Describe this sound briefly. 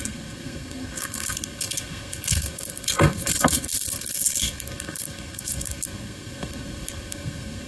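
Strings of polished stone beads clicking and rattling against each other as they are handled, in four clattering bursts with a few single clicks between.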